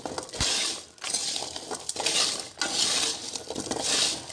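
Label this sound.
spatula in wok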